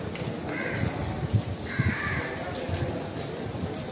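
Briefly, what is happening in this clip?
Crows cawing, about four caws.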